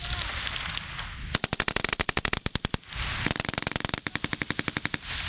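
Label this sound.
machine gun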